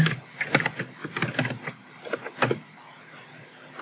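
Typing on a computer keyboard: a run of irregular keystrokes that stops about three seconds in.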